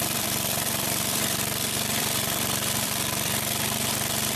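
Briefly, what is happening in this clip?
Tecumseh single-cylinder engine on a log splitter running steadily, back in running order after more than 12 years unused, with its carburetor cleaned.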